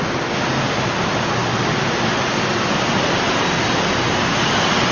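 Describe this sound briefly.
Steady rumble of vehicles in motion.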